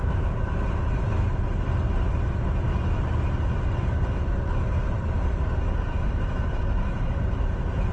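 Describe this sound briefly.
Semi truck driving at a steady pace on the interstate: a constant low drone of diesel engine and tyre and road noise, with a faint steady whine above it and no change throughout.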